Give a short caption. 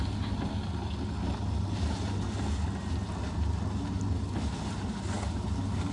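A car running steadily with a low engine hum under a constant noise.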